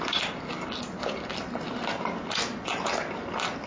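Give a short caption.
Chewing a mouthful of consommé-dipped birria taco.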